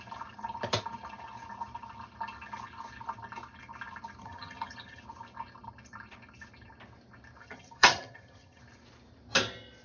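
Frying pan being handled on a gas stove's metal burner grate: light clicks and knocks, then two loud clanks near the end, the second ringing briefly.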